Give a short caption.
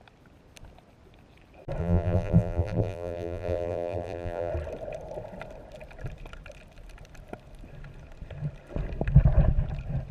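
Muffled water sloshing and gurgling around an underwater camera, with low rumbles of moving seawater and scattered small clicks.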